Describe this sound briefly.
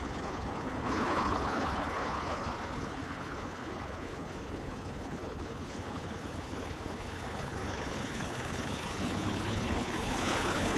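Road and engine noise heard from inside a moving car: a steady low rumble with traffic noise that swells and fades several times.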